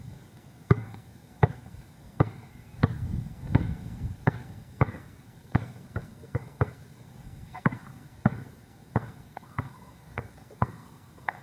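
Basketball being dribbled on an outdoor asphalt court: about eighteen sharp bounces at a steady walking pace, a few coming quicker in the middle. The sound cuts off suddenly just before the end.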